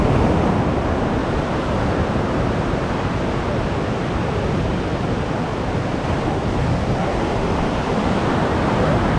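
Sea surf washing steadily onto the beach, swelling and easing slowly, with wind rumbling on the microphone.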